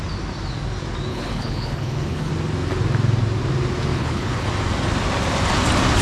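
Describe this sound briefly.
City street traffic: a steady low rumble with about four vehicles passing one after another, each swelling up and fading away.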